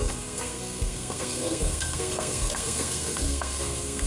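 Chopped onion and garlic sizzling in a little oil in a stainless-steel saucepan over medium heat, stirred with a spatula that taps and scrapes against the pan several times. The onion is being sautéed until fragrant and translucent.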